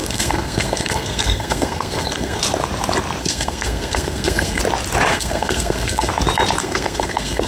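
A dog eating soft, moist food from a wooden bowl: an uneven run of wet licking, smacking and chewing clicks, the sharpest about two-thirds of the way through.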